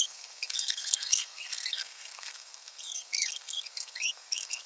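Small birds chirping: many short, high chirps in irregular clusters, with a few faint clicks among them.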